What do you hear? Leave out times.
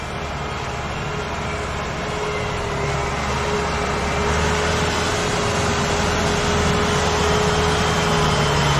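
New Holland tractor's diesel engine running in deep mud, with a steady whine over the engine note.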